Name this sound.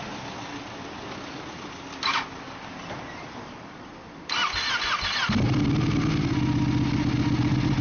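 motorcycle engine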